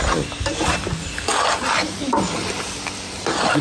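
Goat tripe sizzling as it fries in massalé in a pot, stirred and scraped with a spoon, with a sharp knock a little over two seconds in.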